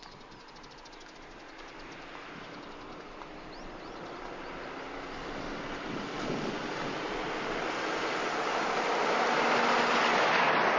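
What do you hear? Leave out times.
Road traffic passing close by: three vehicles go by in turn, their tyre and engine noise rising and fading away.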